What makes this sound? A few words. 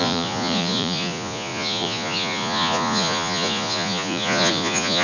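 horse hooves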